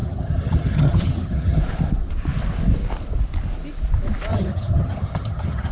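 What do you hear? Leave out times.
Footsteps on a rocky, gravelly trail close to the microphone.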